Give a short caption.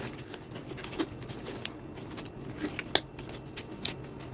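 Kitchen handling noises: scattered light clicks and taps of hands working at a metal mixing bowl and dishes, and latex gloves being pulled on, over a low steady hum.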